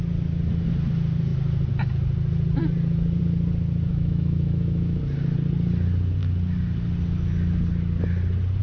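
Car engine running at low speed in a steady low hum, heard from inside the car, its note shifting slightly about five seconds in, with a few light clicks.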